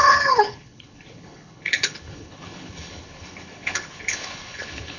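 A cat meows once: a single call about a second long that rises and falls in pitch. A few faint ticks follow.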